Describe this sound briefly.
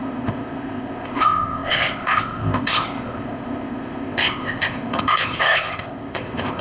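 Cordless drill drilling bolt holes through the car's floor.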